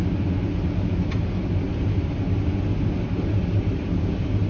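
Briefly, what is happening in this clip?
Heavy farm diesel engines, the tractor's and the forage harvester's, running steadily under load as maize is chopped for silage and blown into the trailer: a constant low drone with no change in speed.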